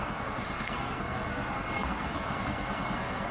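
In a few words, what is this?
diesel locomotive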